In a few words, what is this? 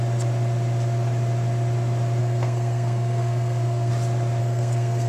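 hum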